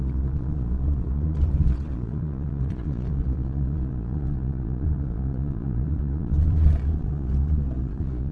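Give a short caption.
Steady low rumble of a car being driven, heard from inside the cabin: tyres on the road and the engine, with a few brief knocks from bumps in the road.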